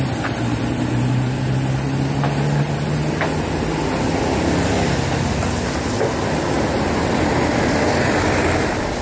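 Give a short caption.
A motor vehicle's engine running steadily close by.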